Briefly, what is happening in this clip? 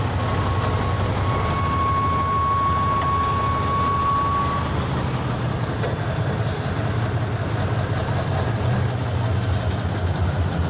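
Heavy 6x6 trial truck's diesel engine working hard in sand, revs swelling and falling.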